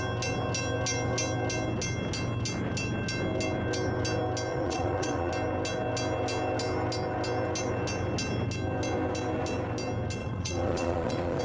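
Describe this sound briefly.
Railroad crossing's Western Cullen Hayes mechanical bell ringing with quick, even strokes as the crossing signals activate.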